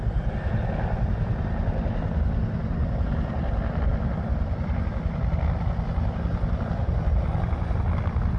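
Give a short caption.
Bell UH-1 "Huey" helicopter flying low.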